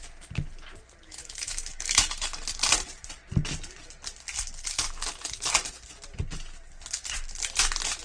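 Foil trading-card pack wrappers crinkling and tearing as they are ripped open by hand, in a run of irregular rustles.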